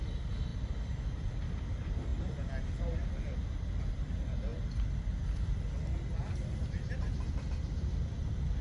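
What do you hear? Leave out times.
Steady low outdoor rumble of background noise.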